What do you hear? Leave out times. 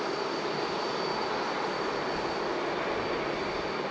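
Business jet's turbofan engines running on the runway.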